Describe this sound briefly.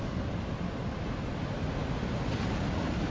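Sea surf breaking and washing over black basalt shore rocks, with wind buffeting the microphone.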